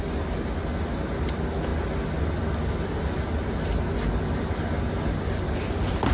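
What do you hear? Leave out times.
Utility knife scoring a curved line across a rigid-core vinyl plank: faint scraping strokes over a low steady hum.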